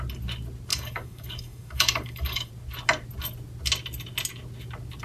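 Light metallic clicks and ticks, irregular and roughly every half second to a second, as a T-handle Allen wrench turns the bolt that fastens an arrow-rest bracket to a bow riser.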